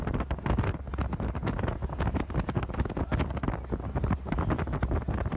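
Wind buffeting a phone's microphone: a loud, irregular low rumble with crackling gusts.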